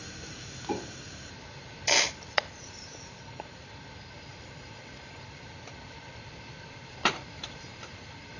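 Seasoning paste squeezed from a plastic tube into a pot of simmering stew: a short squirting splutter about one and a half seconds in, with light clicks and taps of the tube, over the steady hiss of a kerosene pressure burner under the pot.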